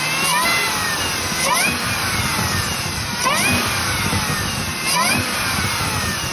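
Supercharged 6.2-litre LT4 V8 of a 2018 Camaro ZL1 running and blipped four times. A loud whine rises with each blip and falls away after, almost like a bad power steering pump whine. The owner puts it down to worn supercharger bearings and a bad coupler.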